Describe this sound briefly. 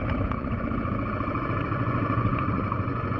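Yamaha TW200's single-cylinder four-stroke engine running steadily as the motorcycle climbs a rocky trail.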